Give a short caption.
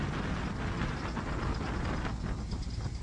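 River ferry's engine running with a steady low drone. Wind gusts on the microphone, coming and going in uneven surges.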